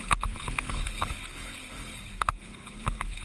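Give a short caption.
Can-Am Outlander 500 XT quad's V-twin engine working hard on a climb, its revs rising and falling over and over with the throttle. Frequent sharp knocks and rattles as the ATV bounces over roots and rocks.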